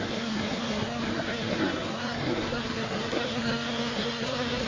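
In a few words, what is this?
creek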